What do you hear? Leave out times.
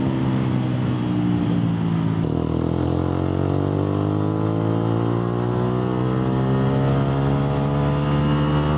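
Suzuki Gixxer SF 155's single-cylinder air-cooled engine, breathing through an aftermarket Akrapovic silencer on a bend pipe that replaces the catalytic converter, accelerating hard up through the gears.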